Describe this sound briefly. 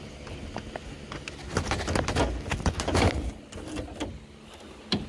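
Plastic mesh air filters being slid into a mini-split indoor unit: the plastic frames click, knock and scrape irregularly against the housing.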